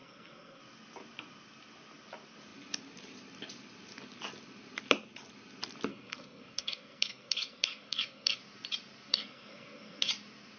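Metal spoon stirring a thick lentil and eggplant mash in a glass bowl, clinking and knocking against the glass. The clinks are scattered at first, with one loud knock about four and a half seconds in, then come quicker, about three or four a second, in the second half.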